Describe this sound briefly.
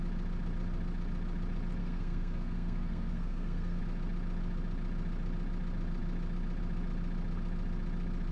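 Backhoe loader's diesel engine idling steadily, heard from inside the cab.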